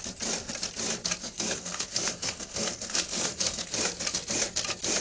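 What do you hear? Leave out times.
Pitney Bowes W700 (Secap 11K) addressing printer put online and running.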